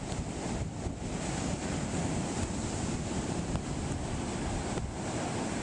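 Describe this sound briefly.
Ocean surf breaking and washing up over the sand, a continuous rushing roar, with wind buffeting the microphone.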